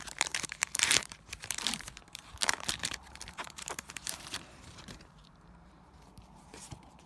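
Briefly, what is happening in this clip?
Foil wrapper of a Pokémon Scarlet & Violet booster pack being torn open and crinkled.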